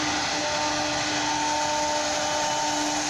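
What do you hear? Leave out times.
Four-spindle 3D CNC router (STYLECNC STM1325-4) running, its spindles carving wooden workpieces turned on rotary axes. A steady high whine from the spindle motors sits over a constant hiss of cutting.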